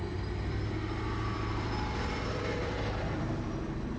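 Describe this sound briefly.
Class 755 bi-mode multiple unit running on its diesel power packs as it moves slowly along the platform.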